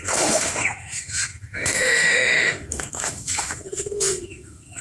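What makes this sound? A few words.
animal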